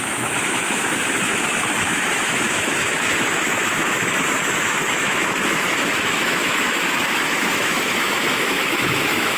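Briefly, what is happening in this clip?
Water gushing from a bore well's outlet pipe and splashing onto the ground, a steady rushing splash.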